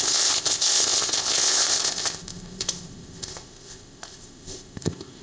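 Clear plastic wrap crinkling and tearing as a baseball card box is unwrapped, for about two seconds. It then stops, leaving a few faint ticks and a short soft thump about five seconds in as the cards are handled.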